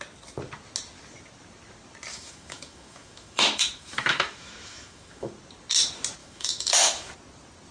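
Aluminium Coca-Cola can being shotgunned from a punched hole: a few sudden pops and splutters with short fizzing hisses, about three and a half, five and a half and six and a half seconds in, the last the loudest.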